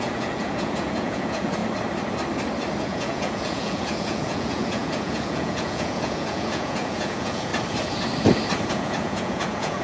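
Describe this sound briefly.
Railway turntable rotating under a diesel locomotive.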